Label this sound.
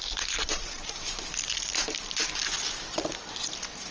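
food preparation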